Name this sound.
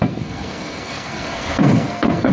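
fireworks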